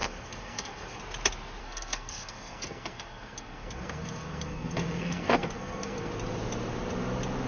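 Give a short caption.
Car interior while driving on wet streets in the rain: engine and tyre noise, with irregular sharp taps of raindrops on the windshield and roof.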